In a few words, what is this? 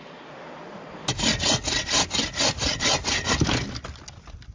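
hand saw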